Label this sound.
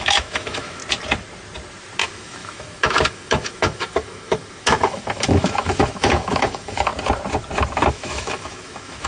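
hand tools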